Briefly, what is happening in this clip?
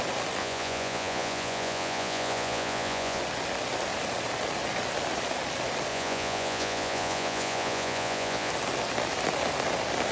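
A steady downpour of rain falling on trees and foliage: an even, unbroken hiss with a few single drops ticking now and then.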